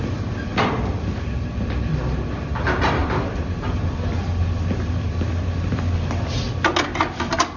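Sharp plastic-and-metal knocks and clatter from handling a planter's seed meter parts: single knocks about half a second in and about two and a half seconds in, then a quick cluster near the end as the meter cover is fitted onto the housing. A steady low hum runs underneath.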